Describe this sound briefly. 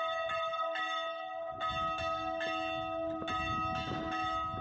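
Church bells ringing in fast, repeated strikes with a lingering hum, ringing in the new year.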